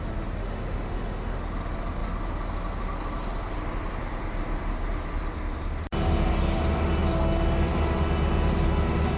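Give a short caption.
Street traffic rumbling steadily.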